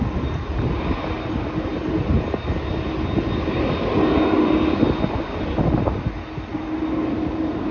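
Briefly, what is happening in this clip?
Jet engines of a taxiing Airbus A330 airliner running steadily, a constant hum with a faint whine above it. Wind buffets the microphone in an uneven low rumble.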